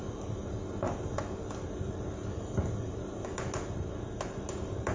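Wood logs burning in a fireplace, crackling: about nine sharp pops at irregular intervals, the loudest a little past the middle, over a faint steady low hiss.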